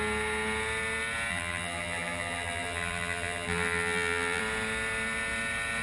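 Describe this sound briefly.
Suzuki GSX-R600 inline-four engine running at high revs under racing load, heard on board the bike with wind rushing over the microphone. Its pitch climbs slowly.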